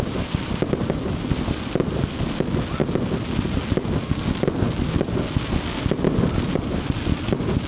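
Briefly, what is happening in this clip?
Fireworks barrage.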